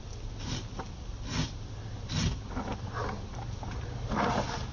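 A rubber-gloved hand pressing and smoothing runny, wet stucco patch into a hole in a stucco wall, making a few brief scraping, smearing strokes, the loudest near the end.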